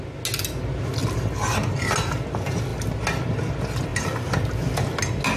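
Metal spoon and ladle clicking and scraping against a steel pot and bowl, about seven sharp knocks, as wheat-flour paste is poured and stirred into simmering mutton curry. A steady low rumble runs underneath.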